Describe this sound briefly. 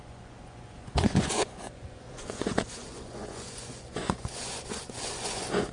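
Handling noise from a handheld camera being moved about.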